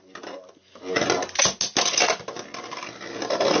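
Metal-wheeled Beyblade spinning tops whirring and clashing in a plastic stadium, with a quick run of sharp clacks about a second in as one top is knocked out of the bowl.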